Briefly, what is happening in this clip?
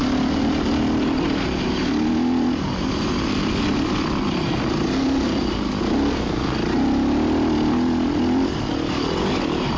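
Dirt bike engine running loud and steady while being ridden on a trail, its pitch wavering up and down with the throttle.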